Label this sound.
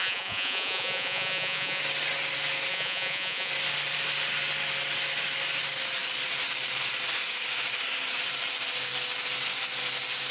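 angle grinder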